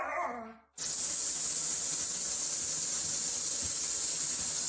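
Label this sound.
dog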